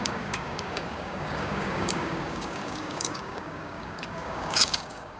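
Crisp cracks of a raw yardlong bean being broken and bitten, with crunchy chewing close to the microphone. The loudest crunch comes about four and a half seconds in.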